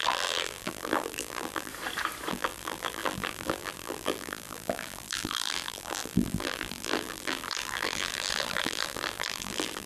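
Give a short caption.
Close-miked eating sounds: chewing and mouth smacking on mouthfuls of basmati rice with spicy mutton curry, eaten by hand, coming in uneven bursts of small clicks.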